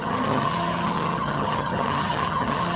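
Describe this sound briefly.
Rock bouncer's Whipple-supercharged engine, heard from the cockpit, revving up and down again and again under hard throttle. It stays loud throughout.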